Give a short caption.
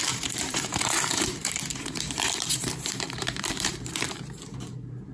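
Foil wrapper of a Panini Illusions trading-card pack being torn open and crinkled by hand.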